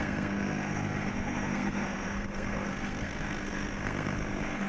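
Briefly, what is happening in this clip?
Motor-driven drum sander running steadily, its abrasive sleeve grinding down and rounding off the edges of rubber sole patches glued to a shoe's toe and heel.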